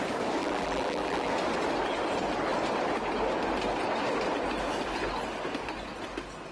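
Wooden narrow-gauge passenger carriages of Puffing Billy rolling past on the track, a steady rumble and rattle with a few sharp wheel clicks. The sound fades away in the last couple of seconds as the final carriage goes by.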